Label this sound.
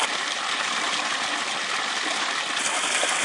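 running water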